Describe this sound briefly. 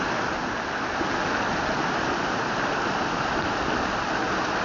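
Steady rushing noise of flowing stream water over rocks, even and unbroken.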